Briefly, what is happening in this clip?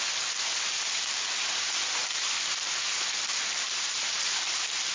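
Steady rain falling on leaves.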